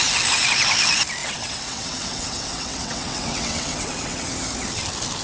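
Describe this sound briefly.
Small electric RC rock crawler's motor and gears whining as it drives over grass.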